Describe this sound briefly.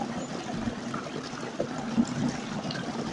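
Small mountain stream splashing steadily down a rocky cascade, with a few sharp clicks and knocks.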